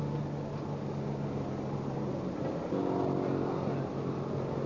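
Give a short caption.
Motor vehicle engine running with a steady low hum.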